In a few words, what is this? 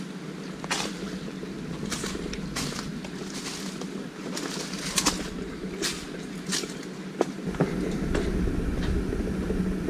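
footsteps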